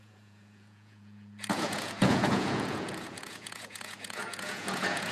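Demolition charges firing on a water tower: a sudden loud bang about one and a half seconds in, followed by a sustained crackling rumble as the tower begins to tip over.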